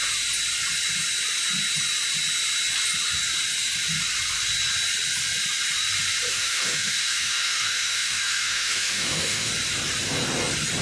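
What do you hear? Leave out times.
A baked-snack extrusion line running: a steady, loud hiss with a few thin steady whining tones in it.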